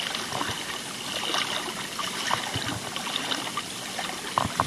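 Shallow water sloshing and trickling as someone wades through it, with small splashes and ticks of droplets throughout.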